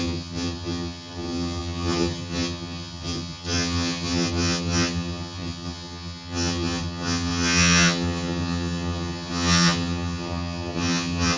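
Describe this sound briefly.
Off-road vehicle engine running under load on a rough dirt trail, revving up and easing off again and again, with clatter from the machine over rocky ground.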